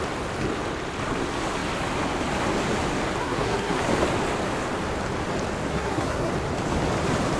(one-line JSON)
{"title": "萊萊地質區, Gongliao District - waves", "date": "2014-07-29 18:19:00", "description": "Rocks and waves\nZoom H6 MS+ Rode NT4", "latitude": "25.00", "longitude": "121.99", "timezone": "Asia/Taipei"}